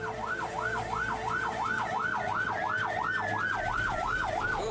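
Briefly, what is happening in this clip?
Sirens of airport fire-rescue vehicles sounding together on an emergency run.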